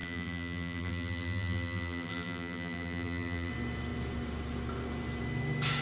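Steady low hum and rumble of a large machine-shop building, with thin high steady tones over it. Two short hisses come through, a faint one about two seconds in and a stronger one about five and a half seconds in.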